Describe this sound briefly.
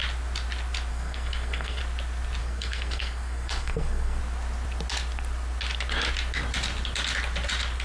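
Typing on a computer keyboard.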